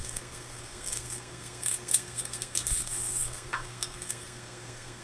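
Aluminium foil crinkling and rustling in irregular crackles as cut parts are handled and laid down on a foil-covered work mat.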